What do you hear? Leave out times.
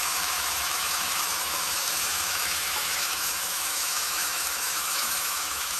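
Raw chicken pieces sizzling steadily in hot oil with sautéed onion and garlic in a pot, turned over with a silicone spatula.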